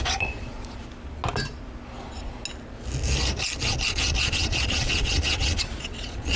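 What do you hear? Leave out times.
Hand file cutting a small metal part: runs of rapid, even file strokes broken by short pauses, with a few sharp clicks now and then.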